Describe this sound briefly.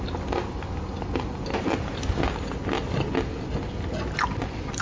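Crunching and chewing of Paqui One Chip Challenge tortilla chips: a string of crisp bites and crackling chews.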